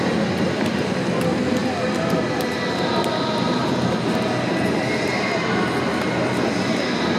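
Steady, echoing roar of a large indoor ballpark with voices mixed in, and a few sharp hand slaps as baseball players high-five one another down a line.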